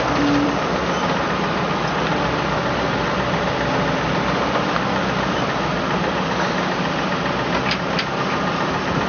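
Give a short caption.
Wacker Neuson 9503 wheeled excavator's diesel engine running steadily as the machine works its arm, with a few short sharp knocks.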